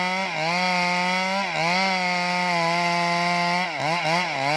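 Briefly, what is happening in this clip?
Stihl 382 two-stroke chainsaw at full throttle, ripping lengthwise along a log.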